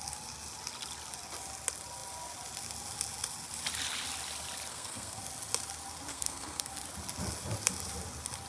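Chicken gizzard skewers grilling on a wire mesh over a charcoal shichirin: a faint sizzle with scattered sharp crackles and pops. There is a brief low rumble near the end.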